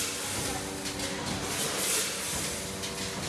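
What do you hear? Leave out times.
Popcorn kernel packaging line running: dried corn kernels rattling through the vibratory feeder under a steady machine hiss.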